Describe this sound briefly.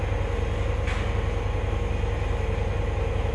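Steady low machinery hum.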